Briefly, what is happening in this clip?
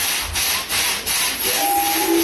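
C11 325 steam locomotive hissing steam.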